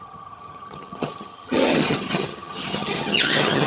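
Loud rustling and crackling starts just before two seconds in, near an African grey parrot. Near the end the parrot gives a sharp, falling squawk.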